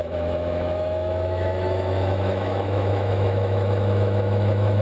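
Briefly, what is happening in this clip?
Ford Escort race car's Millington four-cylinder engine heard from inside the cabin.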